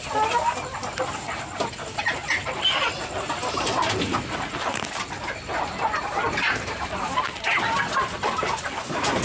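A flock of chickens clucking and calling, with short, scattered calls at different pitches from several birds.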